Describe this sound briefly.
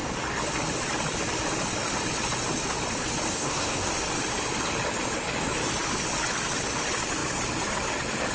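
Oxy-propylene cutting torch hissing steadily as its cutting oxygen burns through steel plate on a CNC table.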